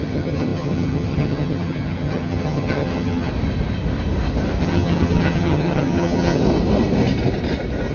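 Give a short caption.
Freight train cars, tank cars and covered hoppers, rolling past close by.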